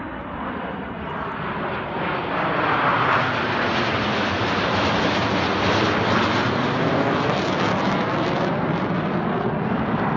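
Four Blue Angels F/A-18 jets flying over in diamond formation, their jet engines a loud rushing roar. It builds over the first few seconds and then holds.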